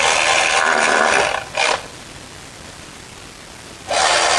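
Cordless ratchet (Milwaukee M12) whirring as it runs in water-pump bolts. It runs for about a second and a half with a short blip just after, then runs again from about four seconds in.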